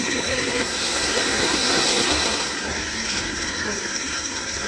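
Kenwood Cooking Chef stand mixer running with its dough hook, kneading a stiff dough in a steel bowl: a steady motor whine over a low rumble.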